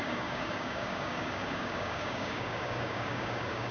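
Steady fan noise, an even whooshing with a low hum underneath, that runs unchanged throughout.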